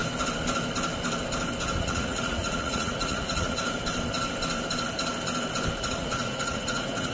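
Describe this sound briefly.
Manual metal-turning lathe running steadily: a constant high whine in several tones with a fast, even rattle.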